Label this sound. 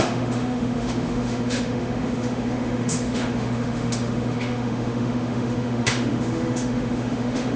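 powder pouring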